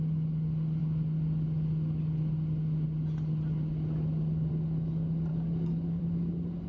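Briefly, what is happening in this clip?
Cabin noise of a Boeing 737-900 taxiing, with its CFM56-7B jet engines running at low taxi power.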